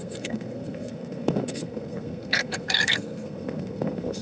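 Slurping sips of hot coffee from a mug: two short sips about two and a half seconds in. A single sharp click comes a little over a second in.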